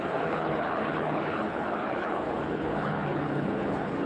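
A steady engine drone whose pitch wanders slowly.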